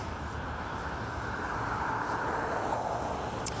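Steady road traffic noise from a busy multi-lane highway, cars rushing past, swelling a little in the middle.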